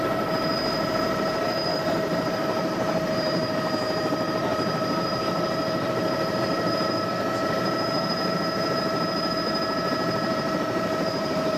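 Helicopter running, heard from inside the cabin: a steady roar with a constant high whine in several pitches that does not rise or fall.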